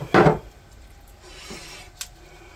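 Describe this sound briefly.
Long knife cutting through a smoked prime rib roast on a wooden cutting board: light knocks and a soft scraping as the blade goes through the seasoned crust.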